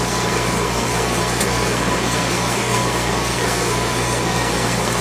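Small electric drum coffee roaster running with a steady mechanical hum, the beans roasting between first and second crack.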